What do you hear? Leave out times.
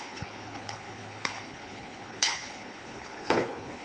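Kitchen utensils being handled and set down: a few light clicks and knocks.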